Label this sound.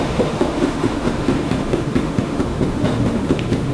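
finger tapping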